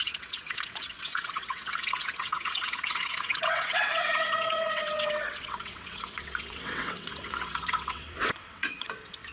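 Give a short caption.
Split lentils being washed by hand in water in a plastic bowl: splashing and swishing of water.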